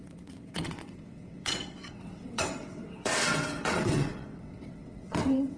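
Kitchen clatter as dishes and utensils are handled on a stone counter: about six separate knocks and clinks, the loudest a longer rattling clatter just past the middle.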